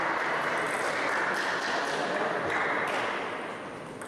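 Spectators clapping and cheering after a table tennis point is won, dying away about three seconds in.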